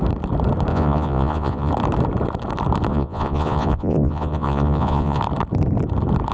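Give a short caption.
Wind buffeting the microphones of a helmet-mounted 360 camera on a moving bicycle: a loud, steady rush with many small irregular taps and knocks running through it.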